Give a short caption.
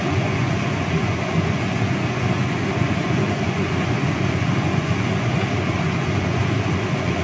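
Steady hiss and rumble of a wok of stir-fried water spinach cooking on a lit gas burner, with no separate knocks or clanks.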